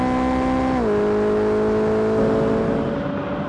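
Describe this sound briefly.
Two twin-turbo V8 supercars, a McLaren 570S and a Ferrari 488 Spider, launching from a standing start and accelerating hard.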